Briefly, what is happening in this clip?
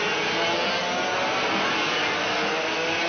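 Several racing kart engines passing, their pitch rising and falling as they speed up and slow down.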